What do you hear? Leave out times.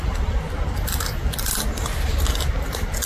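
Raccoons chewing crabs they have caught.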